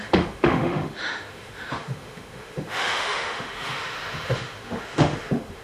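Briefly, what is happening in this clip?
A glass liquor bottle set down on a desk, with scattered knocks and thumps of handling and movement.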